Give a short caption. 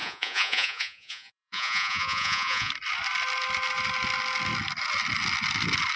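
Toy remote-control car's small electric motor and gearbox whirring as a steady high hiss, in short takes with abrupt cuts between them. Before the first whirring take there is a stretch of irregular crackling and clicking.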